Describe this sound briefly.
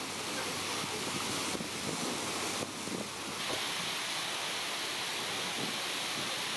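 Storm surf crashing and surging over a rocky, log-strewn shore in a gale, a loud continuous rush, with wind buffeting the microphone in frequent low thumps.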